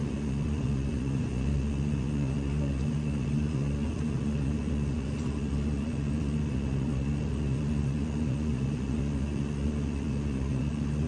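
A steady engine hum with a low rumble underneath, holding one pitch.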